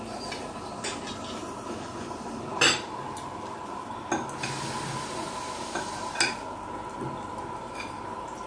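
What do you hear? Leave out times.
A metal fork and spoon clink and scrape in a plastic tub of noodle soup as noodles are twirled up and slurped.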